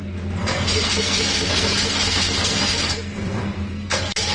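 BMW boxer twin engine turned over by its electric starter in two bursts, a longer one of about two and a half seconds and then a short one of about a second. It has a fast, even pulse and cuts off abruptly each time without the engine catching.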